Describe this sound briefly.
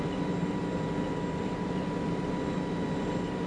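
Detroit Diesel Series 50 engine and Allison VR-731 automatic transmission of a 1994 TMC RTS transit bus, heard from inside the cabin, running steadily, with a steady high whine over the low drone. The transmission's lock-up is not engaging.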